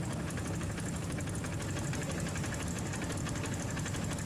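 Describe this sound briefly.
Buckle GT Lightweight sports coupe's engine idling steadily, its idle speed shifting up and down a little a few times.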